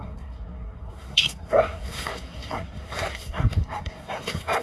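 German shepherd dog giving a short high-pitched whine about one and a half seconds in, then panting rapidly, about three to four breaths a second.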